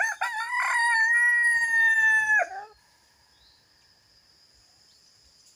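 A junglefowl rooster crowing once: a single long crow of about two and a half seconds that rises at the start, holds level and drops away at the end. A faint high insect buzz follows.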